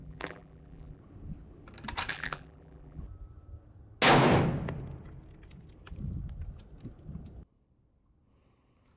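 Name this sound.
rifle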